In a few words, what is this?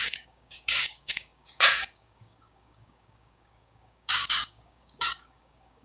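handling noise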